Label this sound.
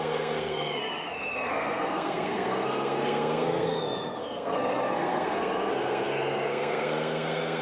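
RC truck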